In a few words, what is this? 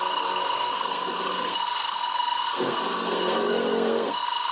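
milling machine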